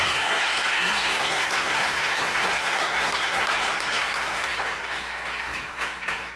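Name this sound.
applause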